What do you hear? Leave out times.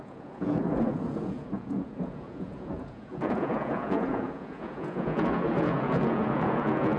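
Thunder rolling in waves during a thunderstorm.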